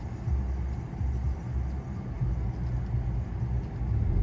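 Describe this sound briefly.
Car driving.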